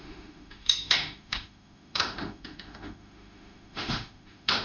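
Metal clicking and clacking from the Cazeneuve HB 575 lathe's four-way toolpost as its clamping lever is worked by hand: about eight sharp clacks at irregular spacing, the loudest near the end.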